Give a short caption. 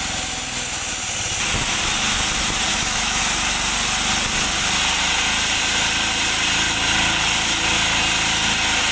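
Engine-driven walk-behind concrete saw cutting wet through a concrete road with its diamond blade.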